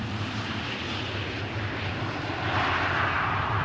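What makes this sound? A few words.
jet engine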